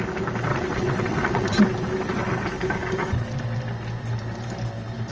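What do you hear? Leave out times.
Hands laying Asian chives onto thin slices of raw beef on a paper towel.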